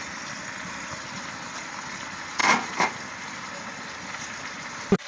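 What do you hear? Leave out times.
Sliced onions and tomatoes frying in oil in a large metal cooking pot, a steady faint sizzle.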